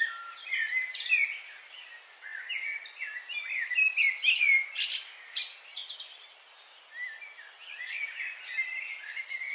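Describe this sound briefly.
Small songbirds chirping in clusters of quick, high notes, with short lulls between them.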